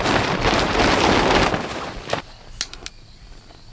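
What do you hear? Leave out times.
Wood campfire crackling.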